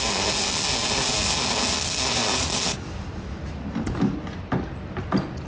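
Electric arc welder crackling steadily as a weld is run, stopping suddenly about two and a half seconds in; a few light clicks and taps follow.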